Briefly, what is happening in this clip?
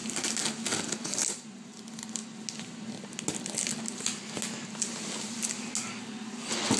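Cardboard shipping box handled while its packing tape is slit and torn with a box cutter.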